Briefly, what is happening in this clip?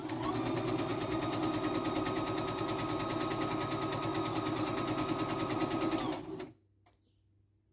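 CNY E960 computerized sewing and embroidery machine running in sewing mode, stitching a straight seam with a rapid, even needle rhythm.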